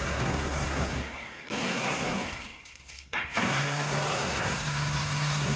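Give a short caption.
Bosch corded rotary hammer chiselling into an old lath-and-plaster wall.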